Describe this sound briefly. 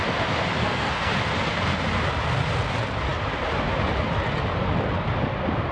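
Military fighter jet engines at high power during takeoff and climb-out.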